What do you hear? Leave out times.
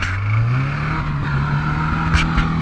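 Toyota pickup's engine running low.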